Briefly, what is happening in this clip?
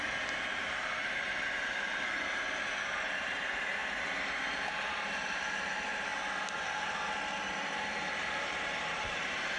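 Home-built electric winch running steadily: a 2 kW electric motor driving two coupled gear reducers that turn the cable drum, giving a continuous mechanical drone with a steady high gear whine.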